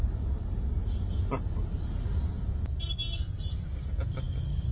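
Steady low rumble of a moving car heard from inside the cabin, with a few faint short sounds on top about one and a half and three and a half seconds in.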